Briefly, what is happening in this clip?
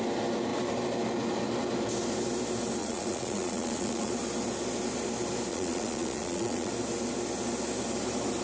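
Spray booth exhaust fan running steadily, with an airbrush hissing as it sprays paint in two long spells.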